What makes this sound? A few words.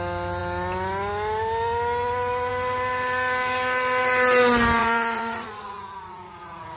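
RC car engine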